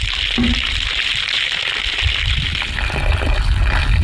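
Steady rushing water, like a stream running close by, with a low rumble beneath it.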